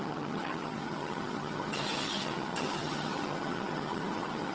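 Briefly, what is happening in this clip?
Automatic L-bar shrink wrap packing machine running.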